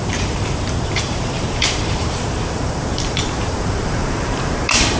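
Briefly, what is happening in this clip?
Aviation snips cutting through the wires of hardware cloth, each cut a sharp snip.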